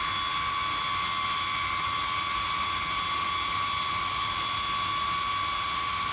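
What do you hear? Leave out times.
Boeing B-52's eight turbofan engines running steadily on the ground, a high whine over a continuous rush that holds level throughout.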